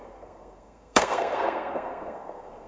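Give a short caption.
Pistol fired in slow, aimed single shots.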